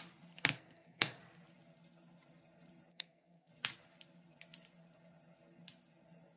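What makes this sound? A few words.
fireplace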